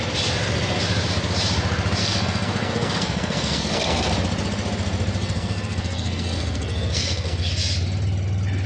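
An engine running steadily at idle: a low, fast-pulsing hum.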